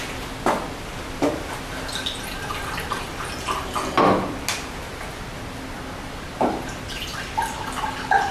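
Red wine poured from a bottle into a tasting glass, a trickling pour that runs through the last two seconds. Before it, a few sharp knocks of glass bottle and glassware on the counter, the loudest about four seconds in.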